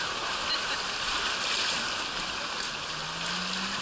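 Fast-flowing water rushing around an inflatable tube riding down a water-slide channel, a steady rush with a couple of small splashes.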